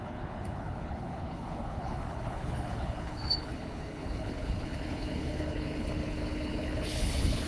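Isuzu Erga city bus drawing up at a stop, its diesel engine running low and steady. Near the end, compressed air hisses twice, the second louder: the air brakes and doors letting off air as the bus halts to open its doors.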